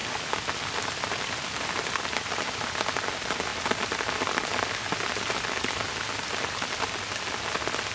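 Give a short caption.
Steady rain falling on bamboo leaves and the statue, a dense hiss full of small drop ticks.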